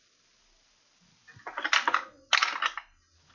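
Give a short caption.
Workbench handling noises: multimeter test probes, tools and the opened laptop being moved and set down, giving about ten short, irregular clicks and clatters.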